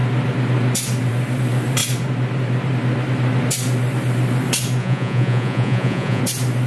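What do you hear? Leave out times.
Steady hum of a spray booth's built-in extraction fan.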